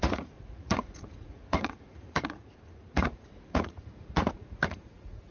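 Cleaver chopping a goose carcass, ribs and bone included, on a round wooden chopping block: about nine sharp strikes at a steady pace, roughly one and a half a second.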